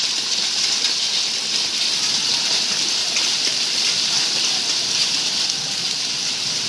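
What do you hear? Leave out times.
Heavy rain mixed with hail pelting onto wet paving.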